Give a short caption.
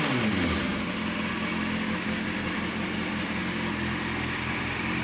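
2003 Kawasaki ZX-6R's inline-four engine breathing through a Shark Conic aftermarket exhaust, idling and revved in quick throttle blips that rise and fall.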